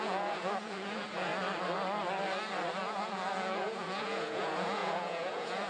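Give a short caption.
A pack of motocross bikes racing round the track, several engines revving up and down at once as the riders work the throttle through the corners and jumps.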